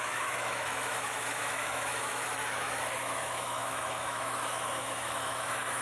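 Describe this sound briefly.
Hand-held gas soldering torch burning with a steady rushing hiss.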